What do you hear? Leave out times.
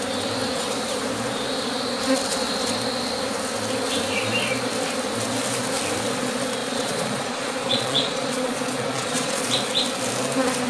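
Honeybees buzzing steadily around a hollow-log hive as bees from separate colonies are scooped in by hand and combined into one colony.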